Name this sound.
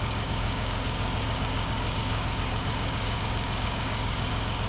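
tractor engine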